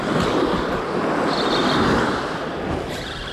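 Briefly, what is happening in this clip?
Surf washing onto the beach with wind on the microphone.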